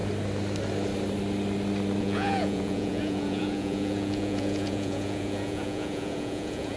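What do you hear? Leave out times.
Steady drone of a propeller aircraft's engines heard from inside the cabin, a constant low hum that holds the same pitch throughout.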